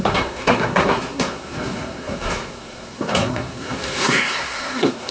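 Handling of a small plastic paint cup: soft rustles and light taps as it is lifted away from the canvas, then a sharp knock about four and a half seconds in as it is set down on the table.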